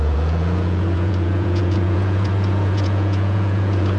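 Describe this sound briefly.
Diesel engine of a John Deere logging machine working under varying load.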